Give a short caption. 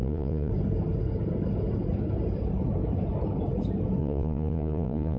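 Jet airliner heard from inside the passenger cabin while it moves on the ground: a loud, steady rumble of engines and rolling wheels with a steady hum over it.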